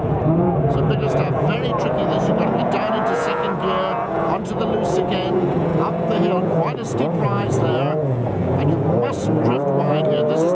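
Rallycross supercar engine heard from inside the cockpit, working hard, its pitch rising and falling over and over through gear changes and lifts, with frequent sharp cracks and clicks on top.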